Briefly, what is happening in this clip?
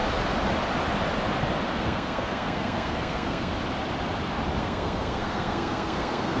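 Low surf breaking offshore and washing up over the sand in a steady rush that swells and eases, with wind rumbling on the microphone.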